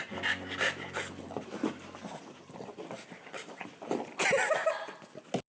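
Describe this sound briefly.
A dog panting quickly and excitedly.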